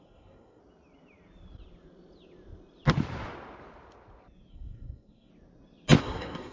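Smith & Wesson 460 XVR revolver firing .460 S&W Magnum rounds: a very loud shot about three seconds in and another about three seconds later, each with a long rolling echo. Birds chirp faintly in between.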